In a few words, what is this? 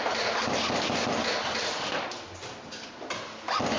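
airsoft gun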